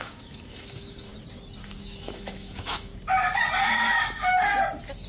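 A rooster crows once, about two-thirds of the way in, the loudest sound. A high, thin chirp repeats over and over throughout.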